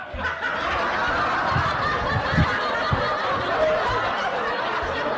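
Laughter from several people at once, running continuously.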